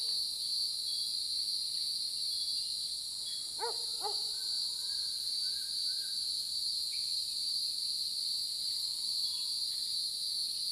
草楠, 埔里鎮桃米里, Nantou County - Early morning
Early morning, Cicadas sound, Bird sounds, Dogs barking
Zoom H2n